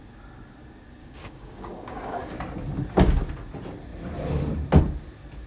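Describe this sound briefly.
Closet door being handled and shut.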